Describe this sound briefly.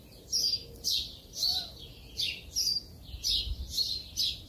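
Birds chirping.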